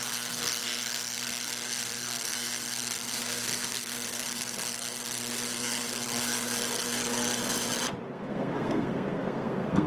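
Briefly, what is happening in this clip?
Wire-feed (MIG) welder arc burning in one long continuous bead on steel tubing: a steady, even sizzle over a faint steady hum.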